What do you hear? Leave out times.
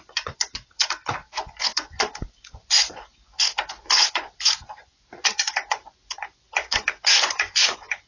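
Ratchet wrench clicking in irregular runs, with metal clanks of the socket on the bolts, as the mounting bolts of the diesel's fuel injection pump are undone.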